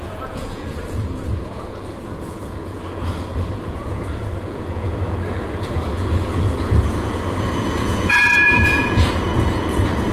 amsterdam, leidsestraat, tram electricity wires
the swinging tram electrity wires, trams passing by - tourists biking on rented bicycles
international city scapes - social ambiences and topographic field recordings
Amsterdam, The Netherlands, 6 July, ~17:00